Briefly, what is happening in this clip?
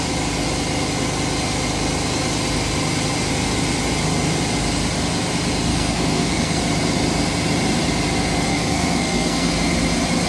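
CNC router running, giving a steady mechanical hum with several even tones.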